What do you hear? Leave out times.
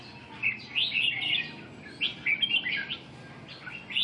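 Caged red-whiskered bulbuls singing: short, rapid warbled phrases in four bursts, with brief pauses between them.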